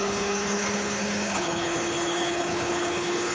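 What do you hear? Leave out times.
Race car engine heard from inside the cabin, accelerating hard on track: its pitch climbs steadily, drops back at several upshifts.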